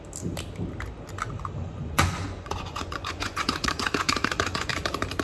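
A fork beating raw eggs in a small plastic bowl: a sharp knock about two seconds in, then a fast, even run of clicks as the fork strikes the bowl.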